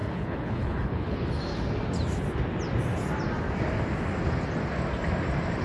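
Outdoor airport ambience: a steady low rumble of distant vehicles, with a few faint high falling sounds about two to three seconds in.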